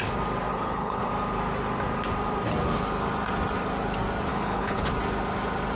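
Plastic squeegee working over wet window film on glass, pushing the water out from under it, with a few sharp clicks and taps. A steady background hum runs underneath.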